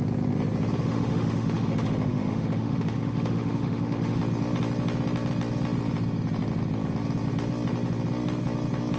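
Drag-racing motorcycle's engine running steadily at idle, its pitch holding level.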